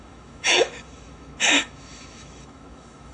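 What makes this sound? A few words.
voice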